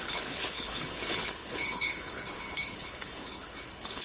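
A small bell on a hunting dog's collar tinkling in short, irregular rings as the dog moves through cover, over rustling of dry brush. The rings thin out near the end.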